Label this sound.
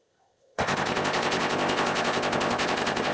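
machine gun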